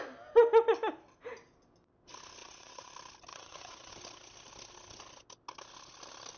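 A brief burst of a woman's voice, then a wire whisk scraping rapidly and steadily around a stainless steel mixing bowl as egg yolk and oil are beaten into mayonnaise by hand, the whisking played back in fast motion.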